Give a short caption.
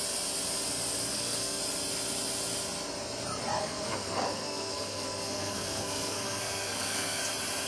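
CNC lathe turning a metal bar: a steady machine hum with a high-pitched hiss of the tool cutting, which comes in three stretches.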